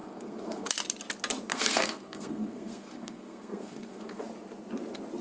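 Small clicks and scrapes from handling a plastic switch-and-socket plate as a wire is fastened into its terminal, with a cluster of clicks about half a second in and a louder scrape about one and a half seconds in.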